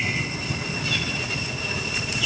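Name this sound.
animal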